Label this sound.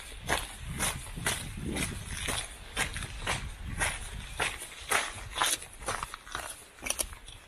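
footsteps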